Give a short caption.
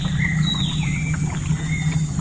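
Small river boat's outboard motor running slowly with a steady low hum.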